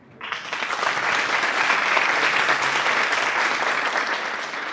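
Audience applauding, starting about half a second in and cutting off abruptly near the end.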